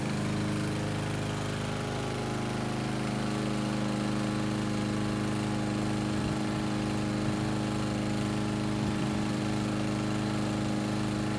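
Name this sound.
lawn mower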